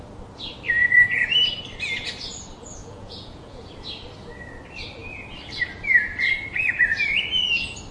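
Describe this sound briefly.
Songbirds singing.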